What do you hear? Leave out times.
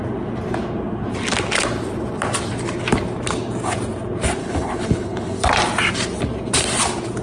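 Handling noises of a tablet in a folio case and its packaging on a countertop: scattered rustles and soft taps.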